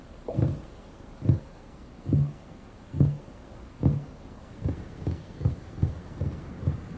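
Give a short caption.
Fingers tapping on a wooden table.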